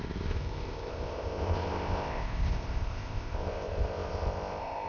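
Motorcycle engine accelerating hard, its pitch rising for about two and a half seconds, cutting out briefly for an upshift, then rising again in the next gear, with wind rumble over the microphone.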